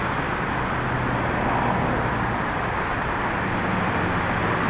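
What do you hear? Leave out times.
Boeing 737's twin jet engines running as the airliner slows on the runway after landing: a steady rushing noise with faint low engine tones drifting in pitch, mixed with storm wind on the microphone.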